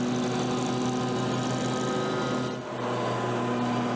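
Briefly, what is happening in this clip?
Scag zero-turn riding mower's engine running steadily while mowing grass.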